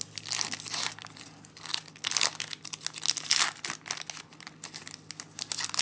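Foil wrapper of a Yu-Gi-Oh booster pack being torn open and peeled back by hand, crinkling in repeated bursts, over a faint low steady hum.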